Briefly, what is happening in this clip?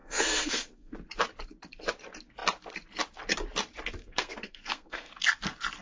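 Close-miked chewing and crunching of a mouthful of spicy braised seafood and bean sprouts: quick, wet mouth clicks in a rapid irregular run.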